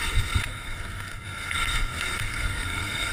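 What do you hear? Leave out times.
Skis hissing through deep powder snow, a rush that swells and fades with each turn, dotted with sharp clicks.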